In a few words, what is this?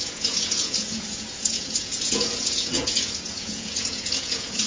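water tap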